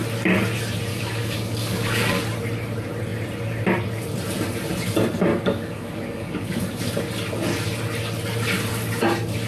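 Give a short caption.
Water running from a tap into a kitchen sink over a steady low hum, with sharp knocks and clatters now and then.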